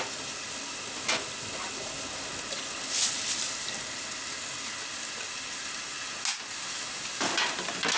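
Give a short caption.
Potatoes and onions sizzling in a covered frying pan under a glass lid.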